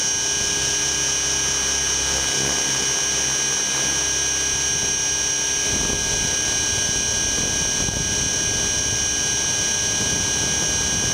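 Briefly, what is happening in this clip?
Align T-Rex 600 ESP electric RC helicopter in flight, heard from a camera mounted on its frame: a steady high whine from the motor and drivetrain over rotor and wind noise.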